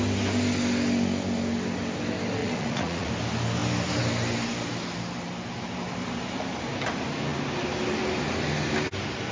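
A motor vehicle engine running close by, a steady low drone that rises and falls slightly in pitch, over a hiss of chicken pieces frying in hot oil.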